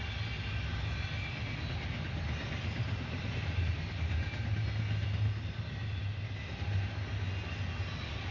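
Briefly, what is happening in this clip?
Double-stack intermodal train's well cars rolling past: steady wheel-on-rail noise with faint high squeals.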